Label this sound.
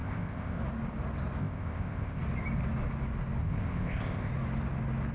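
bird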